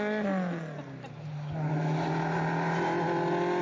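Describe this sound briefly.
Rally car engines at full throttle.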